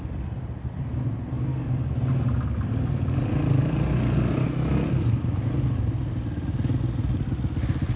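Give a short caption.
Small motorcycle engine running at low speed.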